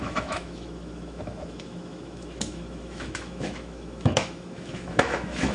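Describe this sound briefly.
Kitchen clatter: sliced tomatoes being cleared off a wooden cutting board into a bowl.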